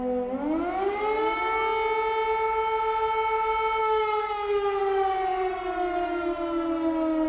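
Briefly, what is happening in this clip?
Civil defence air raid siren wailing.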